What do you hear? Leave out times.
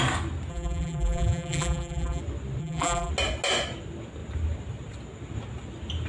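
Metal spoon clinking and scraping against a plate of rice as food is scooped up: a few sharp taps.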